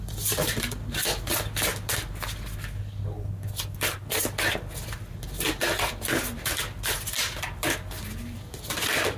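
A deck of tarot cards being shuffled by hand, faint, with irregular soft clicks and slaps of cards sliding against each other.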